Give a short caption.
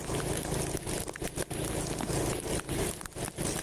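Wind and rain buffeting a motorcycle-mounted camera microphone during a ride in the rain: dense crackling and scraping over the low hum of the motorcycle engine.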